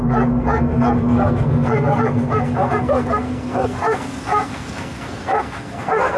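Street dogs barking over and over, about three barks a second, with a low engine hum underneath that fades out about three and a half seconds in.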